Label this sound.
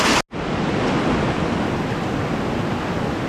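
river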